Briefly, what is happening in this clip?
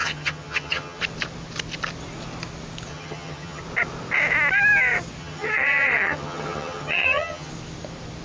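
Teeth rubbed and squeaked together to mimic a cat: faint clicks.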